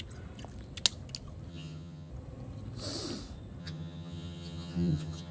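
Eating sounds from someone eating grilled clams: a sharp click about a second in, chewing, a short hissy burst near the middle, and a brief falling vocal sound near the end.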